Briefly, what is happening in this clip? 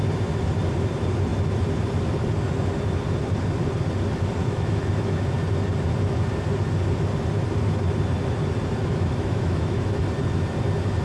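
Steady cockpit rumble and hum of an Airbus A320 full flight simulator, its sound system playing engine and airflow noise on an approach with one engine out.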